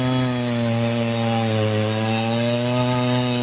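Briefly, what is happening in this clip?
Two-stroke chainsaw running hard under load as it cuts into a large tree trunk.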